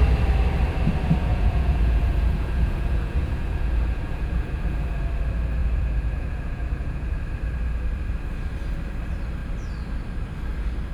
Sec., Zhongyang N. Rd., Beitou Dist. - trains through
MRT trains through, Sony PCM D50 + Soundman OKM II
Taipei City, Taiwan, 8 October 2013